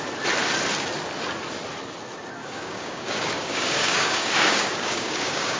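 Hammock and bedding fabric rustling and swishing as it is pulled and arranged, in several swells, loudest in the second half.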